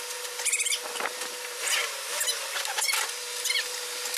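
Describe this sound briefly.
Short creaks and squeaks, some sliding up or down in pitch, repeating irregularly from heavy rope straining under a hoisted pickup truck bed. A steady hum runs underneath.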